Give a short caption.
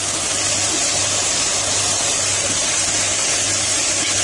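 Chopped onion, capsicum and masala sizzling steadily in oil and butter in an aluminium kadai over a high gas flame.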